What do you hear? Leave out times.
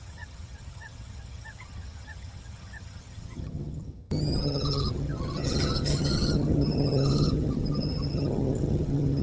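Wind rumbling on an outdoor microphone with wild birds calling.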